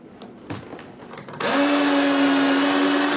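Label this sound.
drill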